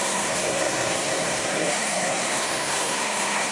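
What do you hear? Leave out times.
Propane-fuelled Toyota 7FGCU30 forklift engine running.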